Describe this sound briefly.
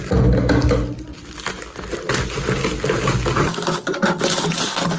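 Bubble wrap crinkling and rustling as it is pulled and handled off a cardboard box, with many scattered sharp clicks.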